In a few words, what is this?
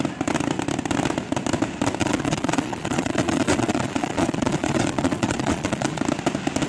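fireworks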